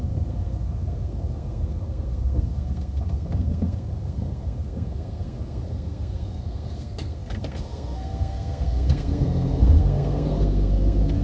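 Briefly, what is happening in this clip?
Low engine rumble of a stage 2 MKV Jetta 2.0 TSI heard from inside its cabin while idling and creeping forward in line.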